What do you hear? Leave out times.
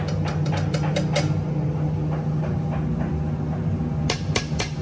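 Metal spoon clinking and scraping against stainless steel spice bins and a steel bowl: clusters of sharp clinks, some ringing briefly, over a steady low hum.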